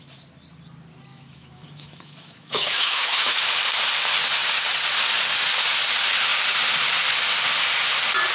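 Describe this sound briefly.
Chunks of pork sizzling in a hot stainless steel pan.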